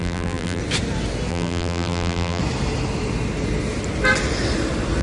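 Road traffic noise, steady, with a single short vehicle horn toot about four and a half seconds in.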